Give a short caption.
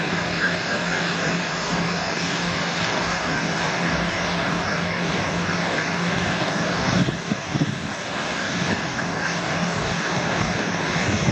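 Class 56 diesel locomotive 56107, with its 16-cylinder Ruston-Paxman engine, running with a steady low hum as it slowly hauls a train of steel wagons past.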